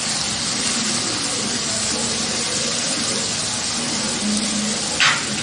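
Raw prawns sizzling in hot oil in a steel kadai over a high gas flame: a steady frying hiss. One short sharp clink comes near the end.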